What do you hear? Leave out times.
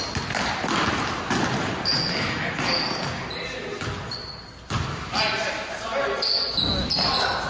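Basketballs bouncing on a gym floor in quick repeated strikes during a game, with sneakers squeaking and voices calling out, all echoing in a large hall.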